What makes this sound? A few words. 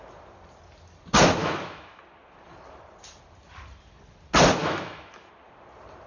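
rifle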